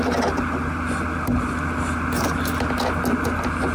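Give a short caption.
A few faint, scattered clicks and taps of a small plastic cable connector being pushed into a 3D printer's stepper motor socket and the cable handled, over quiet room tone.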